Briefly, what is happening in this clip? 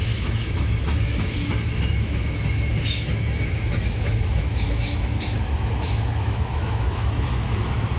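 Cars of a passing mixed freight train rolling by on the main line: a steady rumble of wheels on rail.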